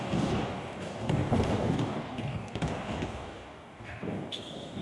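Football kicked and thudding on a wooden sports-hall floor several times, with players' footsteps; a high squeak comes in near the end.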